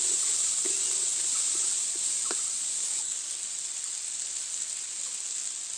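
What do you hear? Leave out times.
Chopped onions sizzling in hot oil in a large metal wok-like pan.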